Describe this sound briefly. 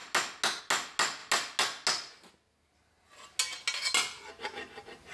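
Hand hammer striking a sheet-steel repair panel held over a piece of railroad rail, shaping a curve into it.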